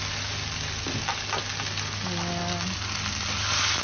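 Cubed tempeh frying in hot oil in a wok: a steady sizzle, with a few sharp clicks of the spatula against the steel bowl and wok as the cubes are scraped in. The sizzle grows louder near the end as more cubes hit the oil.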